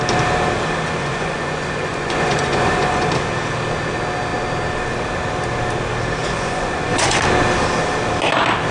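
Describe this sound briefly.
Plastic palm-rest cover of a Toshiba Satellite laptop being unclipped and lifted off its base.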